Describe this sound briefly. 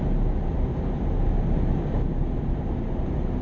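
Heavy construction machinery's engine running steadily, a loud, low-pitched drone with no clear revving or impacts.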